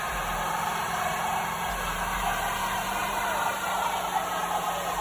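Chevrolet Silverado 2500HD pickup doing a burnout: the engine held at steady high revs while the rear tyres spin against the pavement.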